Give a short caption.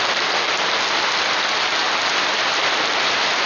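Steady rain falling on wet, puddled pavement: an even hiss of drops, with the fine ticks of individual splashes on top.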